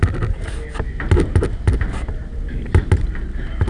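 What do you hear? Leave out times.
Pen writing on paper over a hard desk: a quick run of small taps and clicks as each stroke and symbol goes down.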